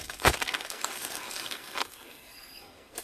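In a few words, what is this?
jackfruit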